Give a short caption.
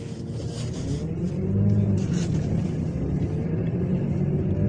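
MAZ 103.562 city bus heard from inside the cabin.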